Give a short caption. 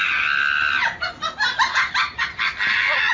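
People laughing and snickering over a run of sharp clicks and clatter from a battery-operated crawling soldier toy.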